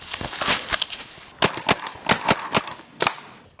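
Paintball markers firing. The first second and a half is a muffled, noisy stretch with duller shots, then comes a string of about seven sharp, loud pops.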